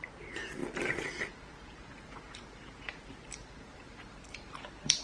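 Close-up sounds of a person eating ramen noodles: a burst of slurping and chewing about a second in, then scattered small clicks, the sharpest near the end.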